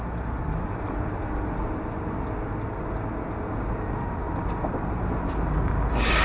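Steady low road and engine rumble heard from inside a car cruising on a highway, with a short hiss about six seconds in.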